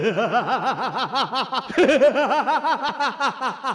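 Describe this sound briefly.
A person laughing in a long run of quick, even 'ha-ha' pulses.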